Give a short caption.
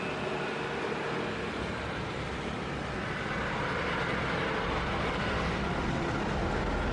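Jet engines of a Batik Air Airbus A320 at takeoff power on the takeoff roll down a wet runway.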